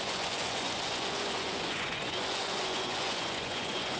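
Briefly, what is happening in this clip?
Electric motor and propeller of a Slow Stick model plane running at high power, picked up by the camera mounted on the plane with wind rushing past.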